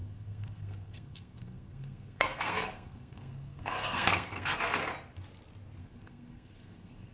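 Small metal repair tools handled on a desk: a sharp tap about two and a half seconds in with a short clatter, then a longer metallic scraping clatter a second or so later.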